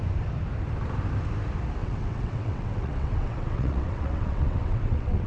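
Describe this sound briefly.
Steady city road traffic and engine rumble from a moving vehicle.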